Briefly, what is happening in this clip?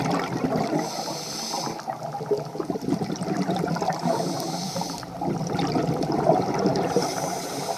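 Water noise around an underwater camera.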